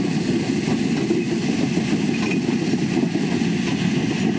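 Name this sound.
train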